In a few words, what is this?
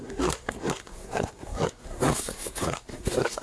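ice chewing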